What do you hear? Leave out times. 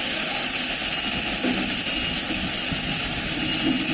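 Heavy rain pouring down onto a road and pavement, a steady, even hiss of falling and splashing water.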